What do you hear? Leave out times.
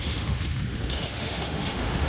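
Wind noise on the microphone over the wash of surf breaking on a shingle beach, with a few brief hissing swells.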